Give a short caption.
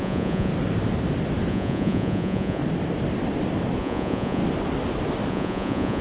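Steady wind noise on the microphone mixed with surf washing onto the beach, a continuous low rush.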